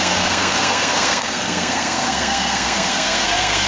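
SUV engine running, with steady engine hum and outdoor noise; the noise eases slightly about one and a half seconds in.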